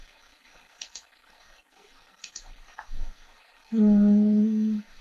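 A woman hums one steady closed-mouth "hmm" for about a second near the end, after a few faint clicks.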